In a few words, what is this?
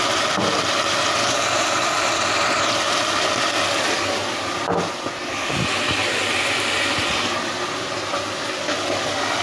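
frying meat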